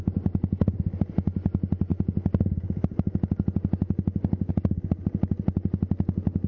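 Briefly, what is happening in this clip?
Motorcycle engine running while riding, with a fast, even pulsing exhaust beat.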